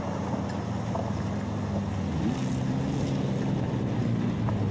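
Off-road 4x4 engine running steadily at low revs, with a brief rise in pitch about two and a half seconds in.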